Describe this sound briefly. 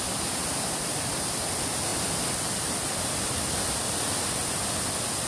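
Fountain jets and water cascading down a stepped stone water wall, a steady splashing rush.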